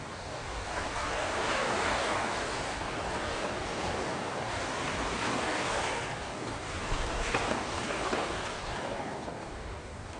At the beach, Sound of the waves
Zoom H6+ Rode NT4
福建省, Mainland - Taiwan Border, 14 October 2014